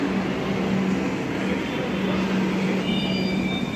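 Kolkata Metro train at the platform, running with a steady hum and a steady low tone. A few thin high-pitched tones come in about three seconds in.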